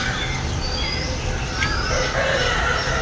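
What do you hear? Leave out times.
Small birds chirping over and over at low level, with a few short clicks among them.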